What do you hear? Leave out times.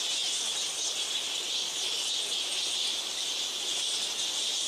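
A large colony of straw-coloured fruit bats (Eidolon helvum) calling: a dense, steady, high-pitched din of many overlapping calls.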